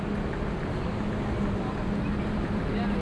leipzig, main station, walk thru the station
at leipzig main station, footwalk thru the station, anouncements and luggage roller
soundmap d: social ambiences/ in & outdoor topographic field recordings
18 June, 11:17